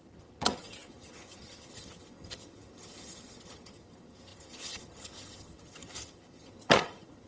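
Gloved hands handling a paper flyer and a fabric lanyard: soft rustling, with two sharp clicks, one about half a second in and the louder one near the end.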